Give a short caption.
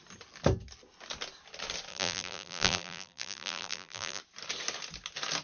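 Plastic bag of cut vegetables crinkling and rustling as it is handled.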